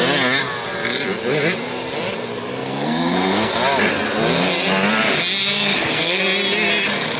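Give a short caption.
Kids' small dirt bikes riding and revving, their engine notes rising and falling over and over as they accelerate and ease off.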